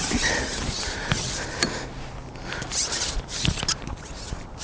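Scraping and rustling handling noise with several sharp clicks, the loudest a little under two seconds in.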